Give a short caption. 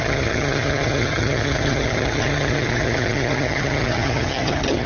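Scania R-series tractor unit's diesel engine idling steadily.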